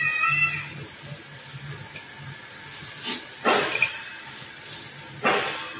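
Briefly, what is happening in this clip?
Chicken kofta balls frying in hot oil in a pot.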